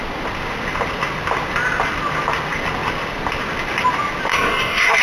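Steady background hiss with a few faint, short pitched calls in the first half; a man's voice starts near the end.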